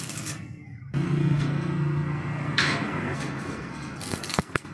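Electric arc welding on a steel gate frame: the arc crackles and sizzles, stops about a second in, and strikes again near the end with a few sharp snaps. A low steady hum fills the gap between the two welds.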